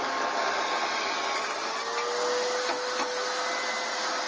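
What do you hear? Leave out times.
Two knocks.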